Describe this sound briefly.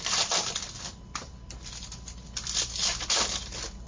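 Foil trading-card pack wrappers being torn open and crinkled by hand.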